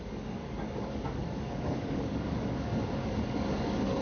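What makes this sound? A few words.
train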